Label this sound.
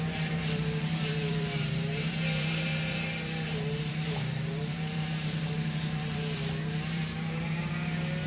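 fish splashing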